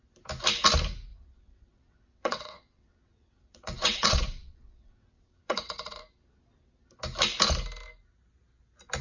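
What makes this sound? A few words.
fire alarm bell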